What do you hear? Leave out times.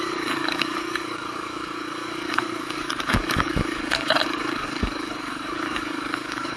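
Dirt bike engine running steadily at low revs while riding a forest trail, with frequent sharp knocks and clatter from the bike over the ground. A few short rising-and-falling pitched sounds stand out.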